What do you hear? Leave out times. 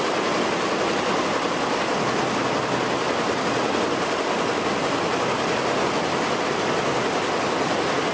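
Multi-head computerized embroidery machine (Jintel) running, its needle heads stitching together in a steady, dense mechanical clatter.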